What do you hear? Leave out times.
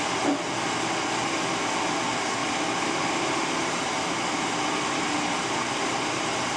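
Metal shaper running steadily.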